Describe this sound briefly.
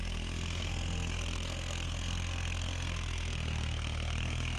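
A TAFE tractor's diesel engine running steadily under load as it drives a rear-mounted rotary tiller through the soil, with a constant higher hiss on top. The engine note dips slightly a couple of times.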